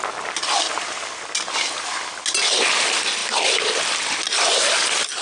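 From about two and a half seconds in, pieces of meat frying in a metal karahi are stirred with a metal spatula: sizzling and scraping, with a few sharp clicks of the spatula against the pan. Before that, quieter squishing of a cloth spice bundle pressed into the simmering meat broth.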